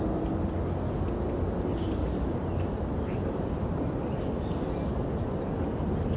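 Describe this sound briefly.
Outdoor ambience at a lake: a steady low rumble and a steady high hiss.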